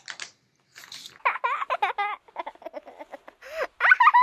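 A faint rustle of paper as the book is closed, then high-pitched giggling and babbling like a baby's, in short wavering bursts that get louder near the end.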